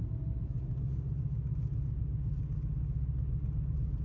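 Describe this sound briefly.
Steady low rumble of a car's engine and tyres, heard from inside the cabin while driving along a road.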